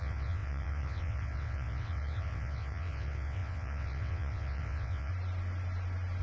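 A loud, unchanging low hum with a steady hiss over it and no separate sound events.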